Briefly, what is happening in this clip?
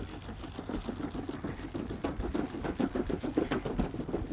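Two Unitree Go1 robot dogs trotting and running on decking.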